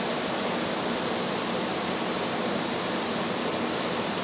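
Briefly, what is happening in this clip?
2004 Buick Park Avenue's 3.8-litre V6 running at idle after a new set of intake manifold gaskets, heard as a steady rushing noise from the engine bay. It is being run to warm up so the thermostat opens and the cooling system can be bled.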